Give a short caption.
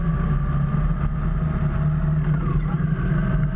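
Motorcycle engine running under way, with wind and road noise. Its pitch shifts up and down a few times as the throttle and speed change.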